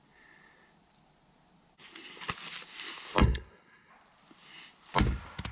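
A small hand axe chopping into a board on a wooden chopping block: two sharp chops about two seconds apart, the first about three seconds in, with some shuffling and rustling before it.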